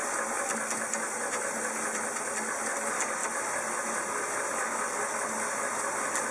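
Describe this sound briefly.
Screw and PE/PC washer assembly machine running.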